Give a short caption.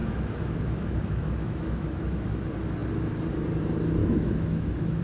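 A motor runs steadily with a low, even hum.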